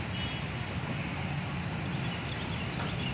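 Steady low background hum of an outdoor city park, with a few faint high chirps scattered through it.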